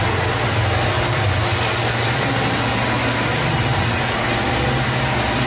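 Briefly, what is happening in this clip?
Steady machinery noise of a running fruit-juice pasteuriser line: pumps and motors humming low under an even hiss.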